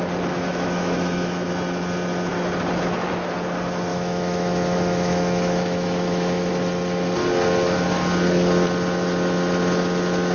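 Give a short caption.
Motorboat engine running steadily, heard from aboard the boat as a constant engine hum over water and wind noise.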